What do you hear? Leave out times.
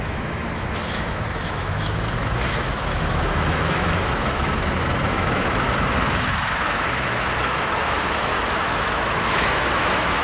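Road traffic: cars, vans and lorries running and passing on a busy road, a steady wash of engine and tyre noise.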